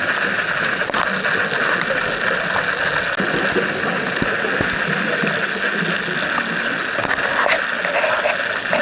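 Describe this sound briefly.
Scuba diver breathing through a regulator underwater: four long bubbling rushes of exhaled bubbles, with short hissing inhalations between them, over a steady underwater hiss with scattered clicks.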